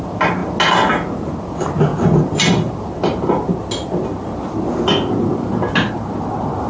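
About ten irregular metallic clinks and knocks of bolts and parts being handled, the loudest about half a second in.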